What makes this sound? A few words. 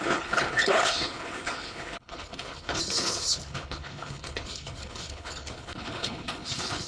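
dishes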